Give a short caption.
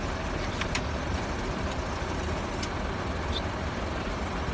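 Boeing 737 flight-deck noise.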